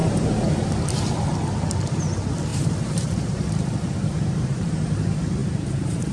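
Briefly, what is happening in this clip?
A motor vehicle's engine running steadily with a low, even hum.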